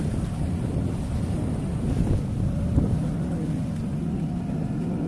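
A river boat's engine running with a steady low rumble, with wind buffeting the microphone. A single brief knock about three seconds in.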